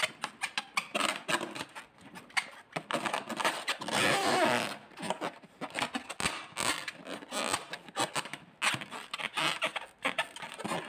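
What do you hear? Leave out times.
Fingers rubbing and squeezing an inflated latex balloon: a dense run of irregular rubbing squeaks, with a few louder stretches.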